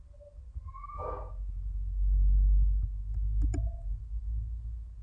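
Two quick computer-mouse clicks a little after three seconds in, over a low background rumble that swells about halfway through. A brief pitched sound about a second in, falling slightly in pitch.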